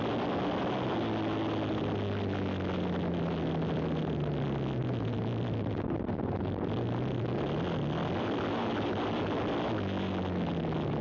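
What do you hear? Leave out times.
Quad bike engines racing, loud and continuous, each one revving up and dropping back again and again as the riders accelerate and lift off. At times more than one engine note sounds at once.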